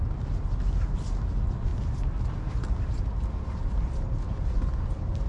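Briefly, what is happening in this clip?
Footsteps on paving while walking, with many short clicks throughout, over a steady low rumble of city traffic.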